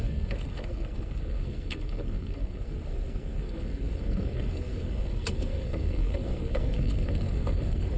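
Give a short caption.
4x4 driving on a rocky dirt trail, heard from inside the cab: a steady low rumble of engine and tyres on rough ground, with a few sharp clicks.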